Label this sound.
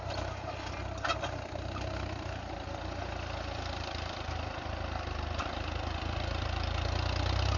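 tractor engine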